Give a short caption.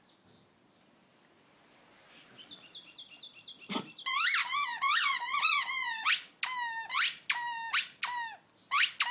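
Dog's squeaky toy squeaking over and over as a Jack Russell terrier pup chews on it. The squeaks come in quick runs.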